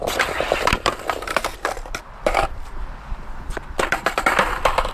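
Skateboard trick attempts on brick paving: the tail pops with a sharp crack, and the board clatters and knocks against the pavers several times between rolling noise of the wheels.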